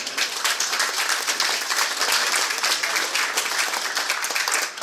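Crowd applauding, a dense, steady clapping.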